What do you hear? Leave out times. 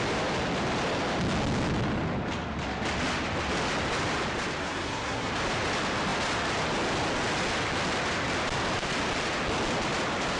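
Dense, continuous barrage of firecrackers exploding among a crowd. The bangs come so fast that they blur into one unbroken din, very loud throughout.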